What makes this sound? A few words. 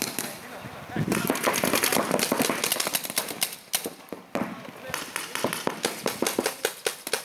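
paintball marker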